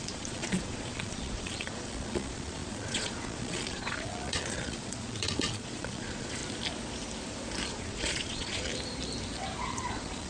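Fingers mixing rice with curry on a steel plate: faint soft squishing and small wet clicks, with a few sharp clicks about four and a half and five and a half seconds in.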